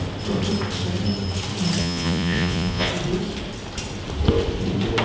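Handcuffs and a restraint chain clicking and clinking as a guard unlocks them from a prisoner's wrists: a handful of sharp, irregular metal clicks over a low room murmur, the loudest just before the end.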